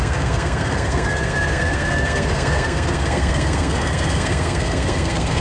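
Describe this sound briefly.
Diesel-electric locomotives, a Norfolk Southern GE unit and a Union Pacific unit, running steadily as they pass slowly at close range.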